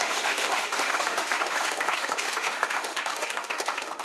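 Audience applauding: many people clapping at once in a dense, steady patter, tailing off near the end.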